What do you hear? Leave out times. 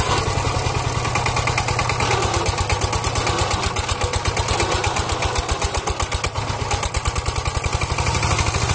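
A two-wheel power tiller's single-cylinder diesel engine running with a fast, even chugging. It is under load, working to pull a straw-laden trolley that is stuck in mud.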